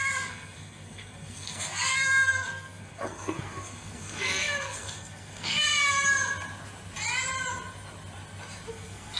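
Chow chow dog whining: five high, rising-then-falling cries, each under a second long, roughly every one and a half seconds.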